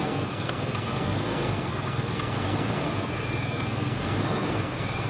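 Toyota 4Runner engine idling steadily, heard from beneath the car on a lift, while its low automatic transmission fluid level is checked at the pan's check plug.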